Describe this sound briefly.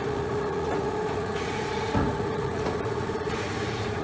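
Special Adhesive Process Machine MkIII F1 running steadily in continuous production: a constant motor hum.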